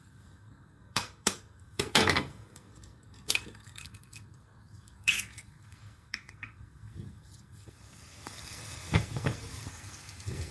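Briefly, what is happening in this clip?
Ceramic bowls and a knife knocking and clinking on a tabletop as an egg is cracked into a bowl.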